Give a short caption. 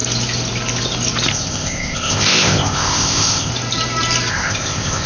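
Aquarium water trickling and dripping over a steady low hum.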